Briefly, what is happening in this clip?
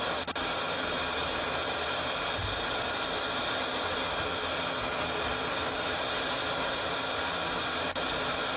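Oxygen-and-gas glassworking torch running with a steady, even hiss, its flame turned up high.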